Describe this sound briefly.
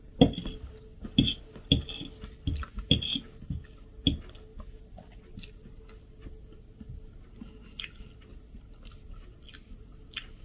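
Chewing and mouth sounds of a person eating.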